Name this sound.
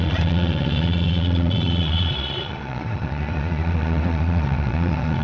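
engine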